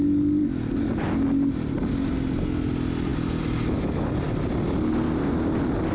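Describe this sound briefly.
Crossfire Cross X 250 SE dirt bike's engine running on the road, its revs climbing and dropping several times as it accelerates and changes gear, over steady wind noise on the handlebar-mounted camera.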